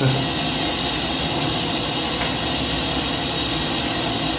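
Steady hiss of a gas burner under a large steel pot at a rolling boil, with one short knock just after the start as a ladle skims off the foam.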